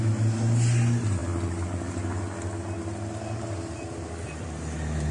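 Engines of race escort motor vehicles passing close: a steady drone that drops in pitch about a second in as one goes by, and another engine rising in pitch near the end.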